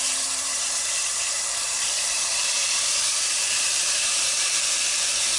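Tamarind pulp poured into hot oil with spluttering mustard seeds in a kadai, sizzling loudly and steadily.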